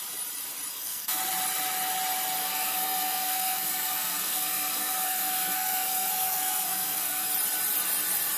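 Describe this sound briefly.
Horizontal band sawmill blade cutting lengthwise through a large log, a steady sawing noise.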